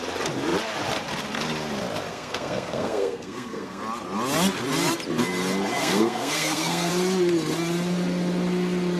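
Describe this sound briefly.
Dirt bike engines revving hard, their pitch rising and falling with the throttle.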